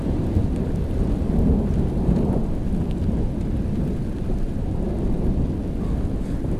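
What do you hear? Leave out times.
Thunder from a supercell rumbling almost without a break, in slow swells.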